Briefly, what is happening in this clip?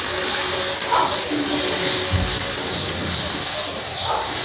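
Wooden profile template scraping around wet cement on a ribbed vase form.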